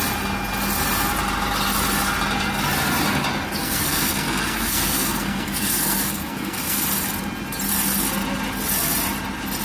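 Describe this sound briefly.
Automatic film-wrapping and heat-shrink packaging machine running.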